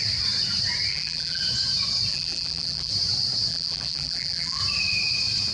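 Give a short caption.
Outdoor ambience.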